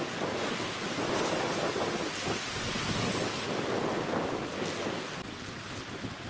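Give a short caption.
Heavy downpour of rain pouring onto a paved street and vehicles.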